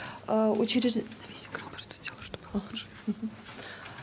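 A woman says one short word about half a second in, then a pause filled with faint whispering and a few soft clicks.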